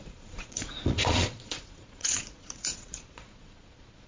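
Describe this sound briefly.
Scissors and small sewing tools handled on a table: a scattered series of short clicks and clinks.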